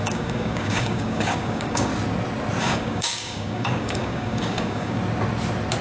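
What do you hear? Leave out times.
Snap ring pliers working a steel retaining snap ring out of a bearing bore, with small metallic ticks and three sharp clicks.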